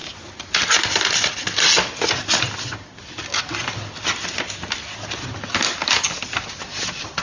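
Wrapping paper and gift bags rustling and crinkling in short crackly bursts, loudest about two seconds in, with another flurry near the end.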